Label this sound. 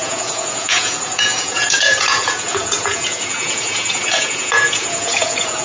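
spoon stirring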